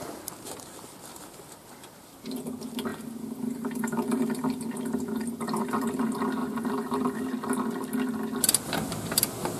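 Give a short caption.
Engine coolant draining from the water-jacket drain of a Nissan SD22 diesel engine into a plastic jerry can.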